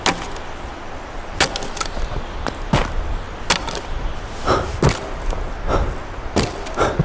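A series of about ten sharp knocks and cracks at uneven intervals, the loudest a little over a second in.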